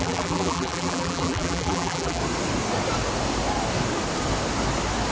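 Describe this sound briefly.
Waterfall pouring steadily into its pool: an even, unbroken rush of falling water.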